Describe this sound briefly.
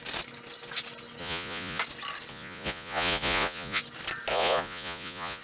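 Cordless drill running in short bursts as it bores into a square steel tube, with a whine that falls away as it stops. Sharp knocks and taps on the steel and wood fill the gaps between runs.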